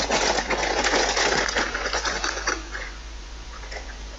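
Rapid small clicks and rustles of a small toy's parts being handled and fitted, dying away about three seconds in.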